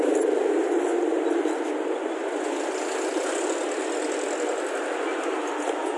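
Road traffic noise from vehicles passing on a city street, loudest about half a second in and then a steady rush.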